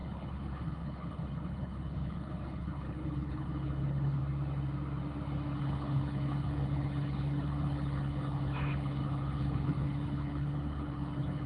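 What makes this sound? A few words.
excavator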